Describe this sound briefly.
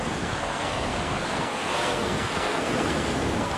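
Whitewater rapids rushing and splashing around an inflatable oar raft as it runs through them.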